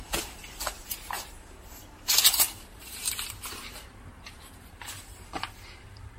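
Footsteps crunching and scraping on gritty debris underfoot, irregular steps about half a second to a second apart, with one louder scrape near the middle, over a low rumble.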